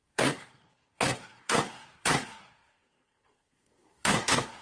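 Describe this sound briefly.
Rifle fire from an AR-15, mostly quick pairs of shots, each with a short echo.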